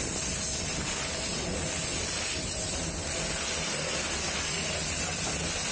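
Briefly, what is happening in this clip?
Freight train rolling past: a steady, loud rumble and hiss of wagon wheels on the rails.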